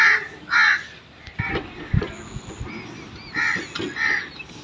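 A crow cawing: two harsh caws right at the start and two more near the end, with a few soft knocks in between.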